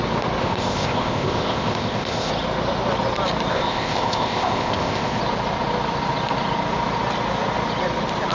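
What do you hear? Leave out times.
Onlookers talking over one another, over a steady background of street and traffic noise, with a few short sharp clicks scattered through.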